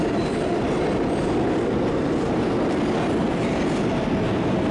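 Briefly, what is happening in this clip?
R142A subway train pulling out and running past along the platform: a steady, loud rumble and clatter of steel wheels on rail.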